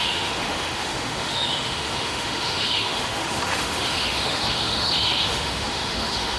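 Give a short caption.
Pileated woodpecker nestlings at the nest hole giving begging calls.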